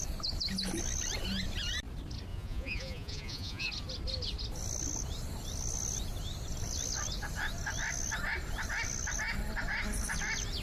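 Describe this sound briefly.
Birds and insects chirping in a steady outdoor chorus.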